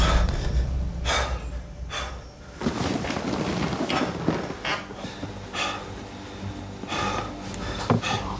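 A man breathing heavily: a series of audible breaths and sighs, roughly one a second, over a faint low steady drone.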